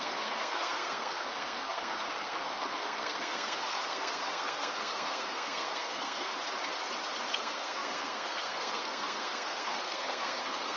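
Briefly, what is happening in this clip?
Steady heavy rain, an even hiss with the odd single drop ticking through.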